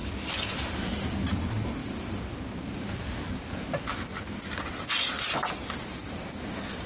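Paper index cards being handled and swapped: a few soft scratchy rustles, then a louder cluster of rustling about five seconds in, over a low room hum.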